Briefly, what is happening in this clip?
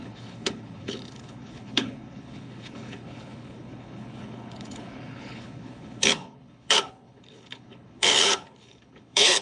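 Tools working on the truck's front-suspension hardware.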